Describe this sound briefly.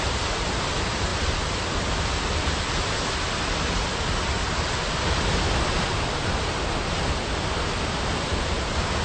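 Waterfall: falling water rushing steadily, an even hiss with a strong low rumble beneath it.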